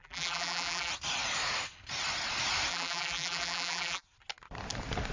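Aerosol spray-paint can hissing in two long sprays, the second a little longer, with a short break between them. Near the end comes a softer, shorter hiss with a few sharp clicks.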